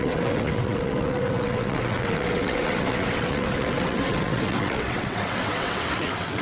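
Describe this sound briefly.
A sailing yacht's engine running steadily under way, a low drone with water rushing and splashing along the hull.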